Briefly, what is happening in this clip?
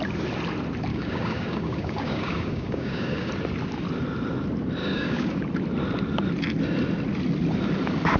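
Steady hiss of wind on the microphone and small waves washing on the shore, with a couple of faint clicks of handling.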